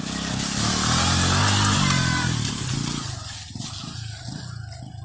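Small motorcycle engine running loudly as it passes close by, its pitch rising and then falling, then fading away after about three seconds as it rides off.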